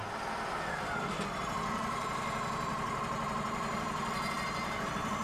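Wood-Mizer LT35 portable sawmill running steadily. About a second in, a hydraulic pump whine joins it as a hydraulic function is worked. The whine dips slightly in pitch and then holds steady, meaning the hydraulics are working at full speed now that the charging system has been repaired.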